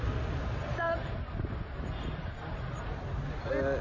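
Road traffic on a busy city street: a steady low rumble of passing cars and buses. A brief voice sounds about a second in, a thin high steady tone runs through the middle, and speech begins near the end.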